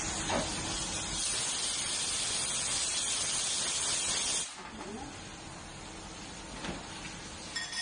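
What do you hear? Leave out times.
Pressure cooker with a weighted whistle valve hissing as steam escapes under pressure.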